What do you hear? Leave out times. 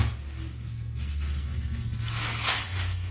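Clear plastic packaging bag rustling and crinkling in several swells as a wrapped statue piece is lifted out and handled.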